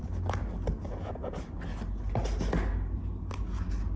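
Hands handling a small cardboard gift box and its insert: a few light, sharp clicks and taps, the two loudest a little after two seconds and close to three, as the device is lifted out.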